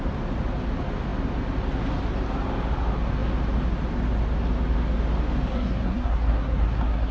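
Steady low rumble and hiss of cruise ships under way at sea, heaviest in the deep bass, with a faint steady hum.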